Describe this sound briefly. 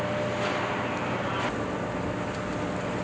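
Steady drone of ship and boat engine machinery with a constant humming tone and a few faint clicks.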